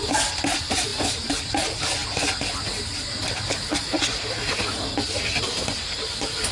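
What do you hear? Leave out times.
Small snails in their shells clicking and tapping as they are tipped from a plastic tub into a paper-lined plastic colander and sorted by hand.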